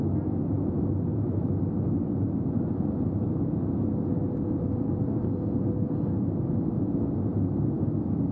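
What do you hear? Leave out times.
Steady cabin noise inside an Airbus A320neo over the wing during descent: a deep, even rush of airflow and Pratt & Whitney geared-turbofan engine drone. A faint steady whine rides on top and fades in and out.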